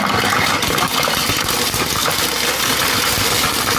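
Compact Cook Pro kitchen robot's blade spinning at top speed (speed 10), with hard chunks of parmesan rattling and knocking against the blade and bowl. It kicks in at full force at once, loud and busy with knocks throughout; the chunks are too big and hard for the blade to chop.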